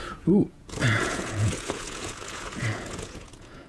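Clear plastic bags holding plastic model-kit sprues crinkling as they are lifted and handled, an irregular rustle that fades toward the end.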